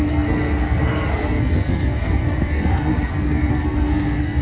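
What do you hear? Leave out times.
Inside a JR Shonan-Shinjuku Line commuter electric train running at speed.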